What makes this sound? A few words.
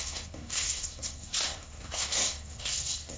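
knife cutting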